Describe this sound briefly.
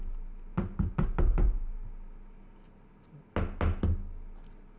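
A quick series of sharp knocks against a tabletop, in three bursts of four or five strokes each, with a dull thud carried through the table under them.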